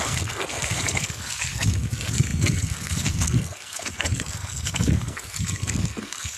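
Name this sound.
wading water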